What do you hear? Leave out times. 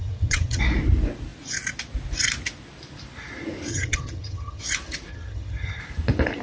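Hand shears snipping through an animal's long, shaggy coat during shearing.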